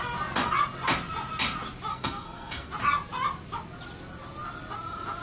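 Chickens clucking, with sharp hammer blows about twice a second that stop about two and a half seconds in.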